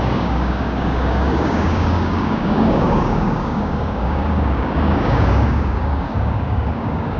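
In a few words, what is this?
car traffic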